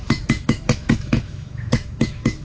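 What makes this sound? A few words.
machete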